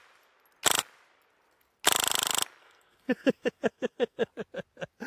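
Full-auto AM-15 .22 LR rifle firing three short bursts, each a rapid buzz of shots, the last and longest about one and a half seconds in. Then comes a quick run of about a dozen short pitched sounds.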